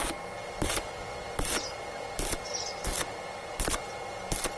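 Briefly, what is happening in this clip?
Stick (arc) welding a joint in thin-walled steel square tube.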